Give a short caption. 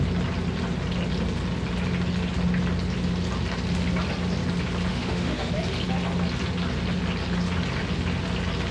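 King shrimp deep-frying in hot oil: a dense, steady crackle and sizzle, over a steady low hum.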